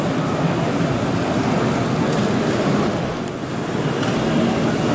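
Steady crowd din of a busy exhibition hall, a dense murmur of many voices, with a brief dip about three and a half seconds in.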